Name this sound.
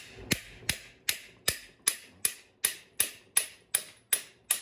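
ratchet wrench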